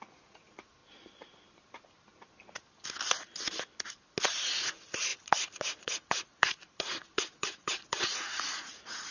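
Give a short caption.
Metal spoon crunching and scraping through granular soda-flavoured shaved ice and lacto ice in a plastic cup. Scattered light clicks come first.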